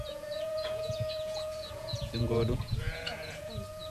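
A farm animal's short, wavering bleat about halfway through, with small birds chirping throughout and a steady tone underneath.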